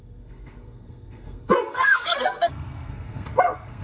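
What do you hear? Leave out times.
A dog barking in short bursts.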